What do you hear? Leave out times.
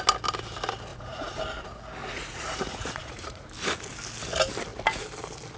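Metal clanks and clicks from a hand-lever post puller clamped to an old metal lamppost, working the post up out of the ground.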